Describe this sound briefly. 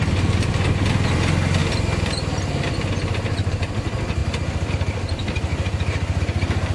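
A small vehicle's engine running steadily as it drives along a brick-paved road, heard from on board.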